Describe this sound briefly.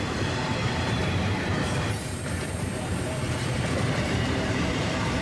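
Double-stack intermodal freight train's well cars rolling past, steel wheels rumbling on the rails with a thin, high wheel squeal that fades and returns.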